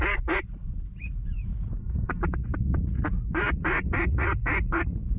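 Mallard-hen quacking in quick series: three loud quacks at the start, then a run of six about three a second near the end, with a few short high peeps between. Wind rumbles low on the microphone throughout.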